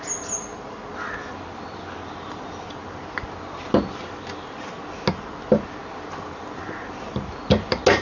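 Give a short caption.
A small DC motor and a plastic pulley knocking against a wooden tabletop as the pulley is pressed onto the motor shaft. There are a few single clicks.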